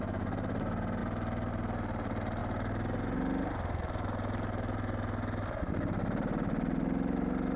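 Suzuki DR650 single-cylinder four-stroke motorcycle engine running on a dirt trail, with the low, even firing pulses of a big single at low revs. The engine note breaks abruptly twice, about three and five and a half seconds in, getting louder at the second, then rises steadily in pitch near the end as the bike accelerates.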